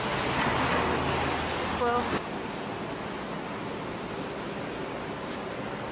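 City street traffic noise with a car passing, and a brief high beep about one and a half seconds in. About halfway through the sound drops suddenly to a quieter, steady street background.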